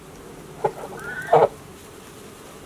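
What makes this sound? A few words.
chicken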